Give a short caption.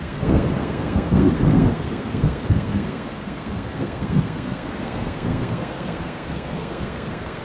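Steady rain falling on garden foliage, with several low rolls of thunder.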